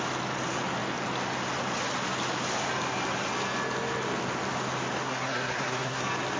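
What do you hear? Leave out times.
Steady low hum of a moored car-carrier ship's machinery, over a constant rushing background noise.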